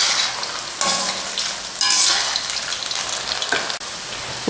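Cornflour-and-chilli-coated cauliflower florets deep-frying in hot oil in a stainless steel wok, sizzling steadily as a perforated slotted spoon stirs them. The sizzle swells sharply at about one-second intervals as the pieces are turned.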